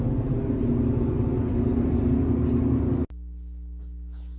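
Car cabin noise while driving at road speed: a steady low rumble of road and engine noise that cuts off abruptly a little over three seconds in, replaced by a quieter steady low hum of held tones.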